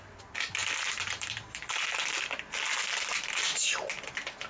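Crinkly blind-box packaging being torn open and handled: a dense run of crackling rustles starting about half a second in.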